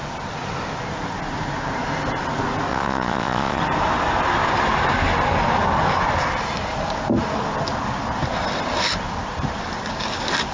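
Spatula scraping and spreading expanding spray foam on foam-board insulation, a rustling scrape that builds over the first several seconds, then one sharp knock about seven seconds in and two short clicks near the end.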